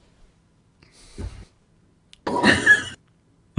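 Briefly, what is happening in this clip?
A man's breathy exhale.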